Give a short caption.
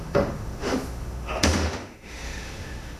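Three short knocks of metal on a workbench as the just-removed oil pump of a ZF5HP24 automatic transmission is handled and set down.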